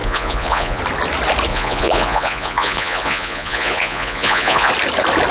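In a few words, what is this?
wind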